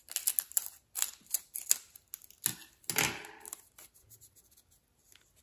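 Scissors snipping open the top of a plastic baseball-card pack wrapper, a run of short crisp clicks, then a louder crinkling rustle of the wrapper about three seconds in as the pack is opened and the cards are pulled out.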